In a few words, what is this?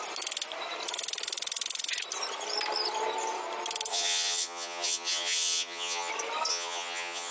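woodworking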